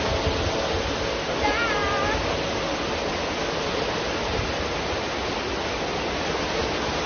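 Small waterfall on a rocky stream, water cascading over granite boulders into a pool with a steady, even rushing.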